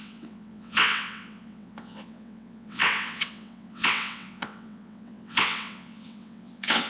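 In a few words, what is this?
impacts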